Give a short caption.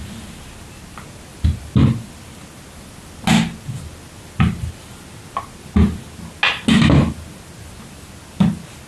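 Hands handling a rolled-out sheet of pastry dough on a floured kitchen worktop.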